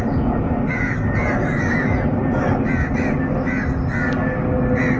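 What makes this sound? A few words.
crow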